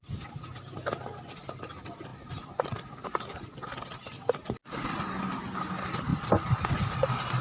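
Footsteps on a concrete footpath: separate irregular taps about a second apart, the loudest about six seconds in, over a faint steady high tone. The sound cuts out completely twice, briefly.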